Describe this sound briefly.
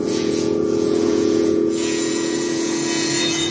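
Weijing GV1200 casting fettling machine running, its large grinding wheel spinning with a steady whine and grinding a casting.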